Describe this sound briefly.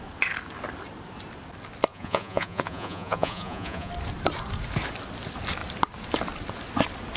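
Metal spoon stirring and mashing raw ground-pork siomai filling in a stainless-steel bowl.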